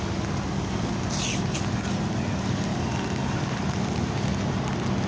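Steady rumble and hiss of road traffic on a rain-wet street, with one short hiss about one and a half seconds in.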